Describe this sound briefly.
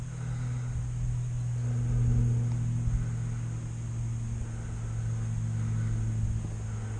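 A steady low hum with a fainter higher tone above it, over uneven rumbling of wind on the microphone.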